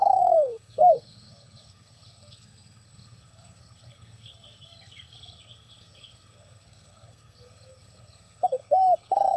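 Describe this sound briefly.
Spotted dove cooing.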